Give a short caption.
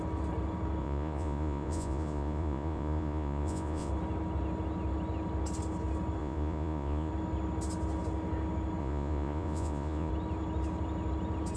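Diesel locomotive heard from inside its cab.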